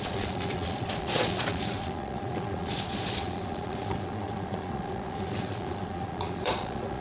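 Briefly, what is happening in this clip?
Cardboard packaging being handled and opened by hand: scattered taps, scrapes and rustles as the box is slid open and the mug is lifted out.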